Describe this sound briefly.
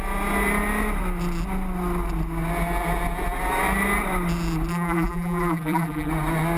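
A two-stroke racing kart engine heard from on board at full race pace. Its pitch climbs as it revs out on each straight and drops back as the driver brakes for the next corner, again and again.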